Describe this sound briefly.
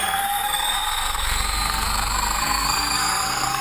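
Align T-Rex 550E electric RC helicopter heard from its onboard camera.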